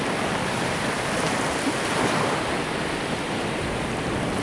Jiayo, Koto island - sound of the waves
On the coast, sound of the waves
Zoom H2n MS +XY